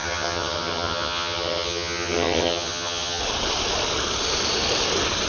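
Garden hose watering wand with a shower head spraying a steady stream of water onto dry compressed peat pellets in plastic seed-starting trays, soaking them so they swell. The spray stops near the end.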